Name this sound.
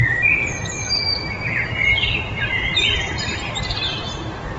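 bird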